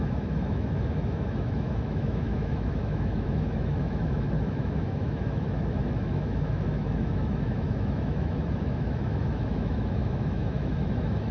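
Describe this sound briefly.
Steady roar of an airliner's engines and rushing air heard inside the passenger cabin, deep and even throughout.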